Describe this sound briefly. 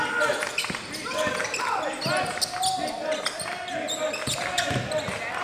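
A basketball being dribbled on a hardwood gym floor, with repeated bounces. Sneakers squeak in short rising-and-falling chirps, and voices call out across the gym.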